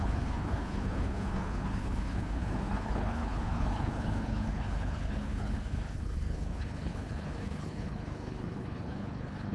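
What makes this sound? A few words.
car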